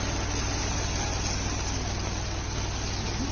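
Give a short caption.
Steady rushing hiss of harvested chickpeas pouring and sliding out of a tipped tractor trailer onto a tarp, with a low steady engine hum underneath.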